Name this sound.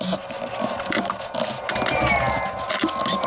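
hand tools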